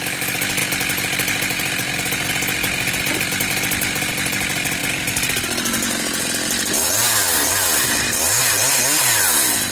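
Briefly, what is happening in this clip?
Husqvarna 372XP big-bore two-stroke chainsaw, fitted with a higher-compression 272XP pop-up piston, being pull-started.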